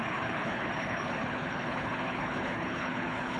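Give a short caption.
Boeing Jetfoil 929-115's gas turbines and water jets running steadily as the hydrofoil moves slowly hullborne, foils retracted.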